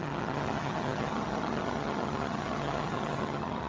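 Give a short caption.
An engine-driven generator running steadily, with a constant low hum and a few steady tones.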